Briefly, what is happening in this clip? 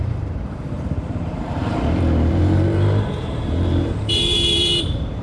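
TVS Apache RTR 160 4V's single-cylinder engine running under way, its pitch rising and falling repeatedly as it accelerates and shifts through the gears. About nine short vehicle horn honks cut in, some in quick pairs.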